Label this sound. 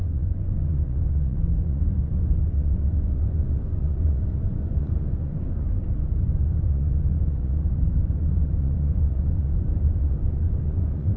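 truck engine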